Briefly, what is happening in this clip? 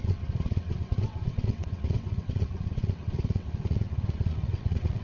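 Cobra-style roadster's V8 running at a low, loping idle through its side-mounted exhaust pipes. The engine note swells a couple of times as the car eases forward to pull out.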